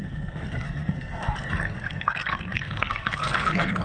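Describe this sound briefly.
Water rushing and bubbling around an underwater action camera as a freediver swims, with a few sharp knocks on the housing.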